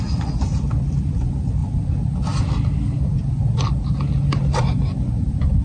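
Plastic oil funnel being handled in an ATV's oil fill neck: a few light clicks and scrapes over a steady low rumble.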